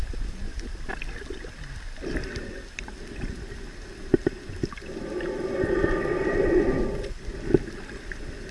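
Humpback whale call heard underwater: a held moan with several overtones about five seconds in, lasting roughly two seconds. Under it runs a low rumble of water moving past the microphone, with scattered small clicks.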